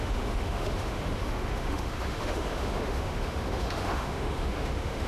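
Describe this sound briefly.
Wind buffeting the microphone in a steady low rumble, over the wash of choppy sea water, with a few faint clicks.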